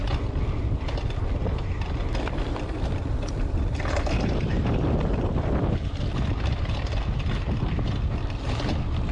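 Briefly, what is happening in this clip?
Mountain bike rolling fast down a gravel track, with wind buffeting the handlebar camera's microphone as a heavy rumble under the crunch of tyres on gravel and constant rattling of the bike over bumps.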